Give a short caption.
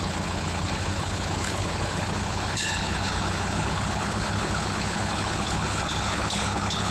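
JCB backhoe loader's diesel engine running steadily as it works the backhoe arm.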